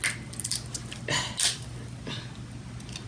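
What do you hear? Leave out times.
Snow crab leg shell cracked and snapped apart by hand: a few sharp cracks.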